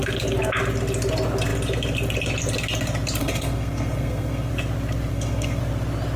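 Canned milk pouring in a thin stream from a tin can into a stainless steel mixing bowl of pumpkin pie filling: a faint trickle with a few light ticks.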